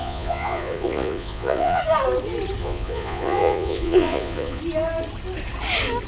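Water splashing in a swimming pool as a small child paddles and kicks in a float vest, with voices talking throughout, a child's among them.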